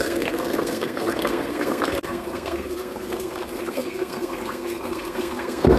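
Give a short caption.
Kitchen tap running water over vegetables in a mesh colander in the sink, splashing as a cucumber and cabbage leaves are rinsed and turned by hand.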